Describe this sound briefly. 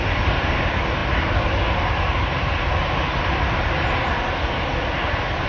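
Airbus A319-111's CFM56-5B turbofan engines spooling up for take-off.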